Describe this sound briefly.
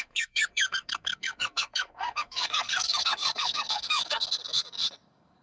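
Palm squirrel chirping: a buzzy call.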